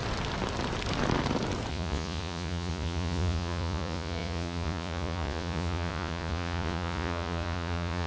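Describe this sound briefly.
Steady rainfall pattering on hard surfaces, with many small drop ticks.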